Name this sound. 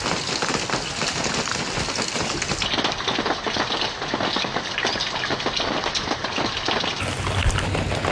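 rain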